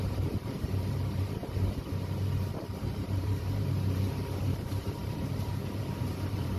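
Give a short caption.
Ferry boat's engine running steadily under way, a low drone, with water rushing past the hull.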